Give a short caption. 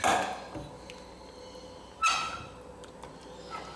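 Milk pouring from a steel saucepan into a steel pan of roasted vermicelli for kheer, with several sharp clanks of the steel cookware.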